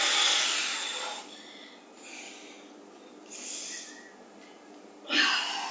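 A woman breathing hard under exertion during weighted lunges: a loud, forceful exhale at the start, fainter breaths about every second and a half, and another loud breath near the end.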